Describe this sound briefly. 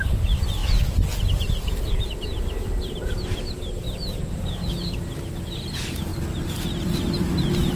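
A flock of chickens at feed: many chicks peeping in short high calls, one over another, with hens clucking.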